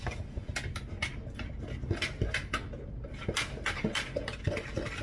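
Wire whisk clicking and tapping irregularly against the sides of a mixing bowl as it stirs a brown sugar and molasses glaze, with a few louder taps about three and a half seconds in.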